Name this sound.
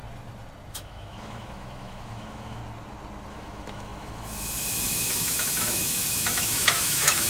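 grain unloading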